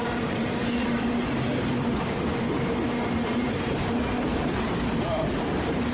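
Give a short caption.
Loaded autorack freight cars of a CSX train rolling past at close range: a loud, steady rumble and clatter of steel wheels on the rails, with a pitched hum that fades out and back in.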